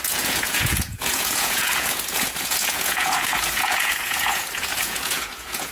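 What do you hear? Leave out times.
Plastic bag crinkling as Ravensburger cardboard jigsaw pieces are tipped out of it into the box, the pieces pattering down as a dense stream of small clicks with several louder surges.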